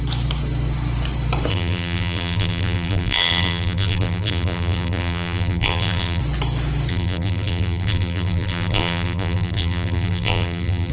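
Metal spoon clinking and scraping against a ceramic bowl while scooping rice: one loud ringing clink about three seconds in, then a few lighter taps, over a steady low hum.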